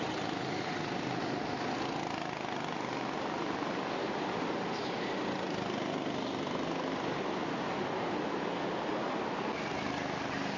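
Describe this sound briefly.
Several go-kart engines running on an indoor track, overlapping, their revs rising and falling as the karts accelerate and pass.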